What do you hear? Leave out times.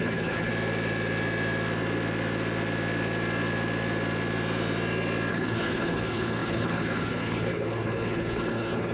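John Deere 655 compact tractor's 16 hp diesel engine running steadily, close up, while the tractor tows a roller.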